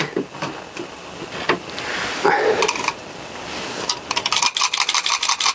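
Honda CBR1000F clutch basket scraping and clanking as it is slid off the gearbox mainshaft. Then, about four seconds in, a rapid, even metallic clicking, about nine clicks a second, as the basket is turned by hand. The owner is unsure whether it is supposed to make that noise and suspects it may be behind the engine's rattle.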